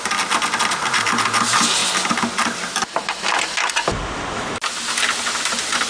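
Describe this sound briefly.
Metal bolts, nuts and washers handled while a mud flap is fastened: irregular light metallic clicks and rattles.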